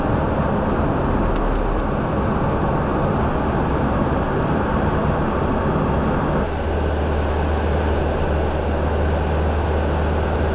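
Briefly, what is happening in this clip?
Engine and road noise of a Chausson V594 Max camper van heard from inside the cab while driving, a steady drone.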